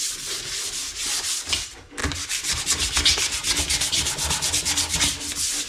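Fine 600-grit sandpaper rubbed by hand in quick back-and-forth strokes along a torch-burnt hickory axe handle, knocking down the wood fibres raised by the burning. It is a rasping hiss with a short pause about two seconds in, followed by faster strokes.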